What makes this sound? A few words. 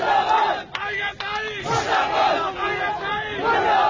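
crowd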